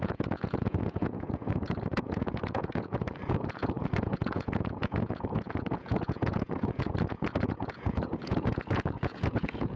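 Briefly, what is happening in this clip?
Wind buffeting the microphone and a steady rattle of knocks from a cyclocross bike and its mounted camera jolting over a bumpy grass course.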